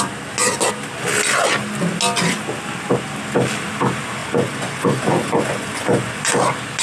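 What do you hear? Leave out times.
A cooking utensil stirring a thick chicken, potato and carrot stew in a wok, knocking and scraping against the pan in quick irregular strokes.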